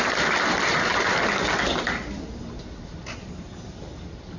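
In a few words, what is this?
applause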